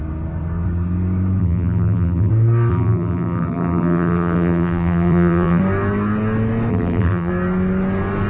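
Volkswagen Golf Mk7 engine under hard acceleration, heard from inside the cabin. The revs climb steadily through a gear for most of the time, drop sharply near the end as it shifts up, then start to climb again.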